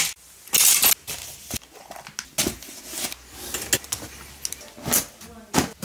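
Packing noises: a string of short rustles and knocks as clothing and gear are handled and pushed into a travel bag, then a zipper pulled on the bag near the end.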